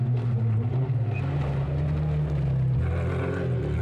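Off-road racing car's engine running loud and steady under load through mud, its note dropping deeper and heavier about two and a half seconds in.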